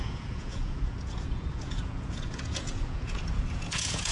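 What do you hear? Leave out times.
Hand tools working on copper bus bars in a telecom power assembly: sharp metal clinks and taps as a screwdriver works loose a ferrous screw plug.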